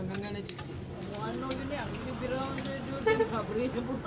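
Several people talking in the background, with a few light clicks and clinks of mugs and utensils being handled.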